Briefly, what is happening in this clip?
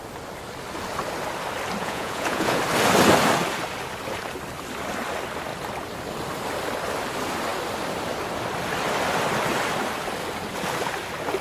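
Ocean surf washing in and drawing back in slow swells, with a few louder waves standing out.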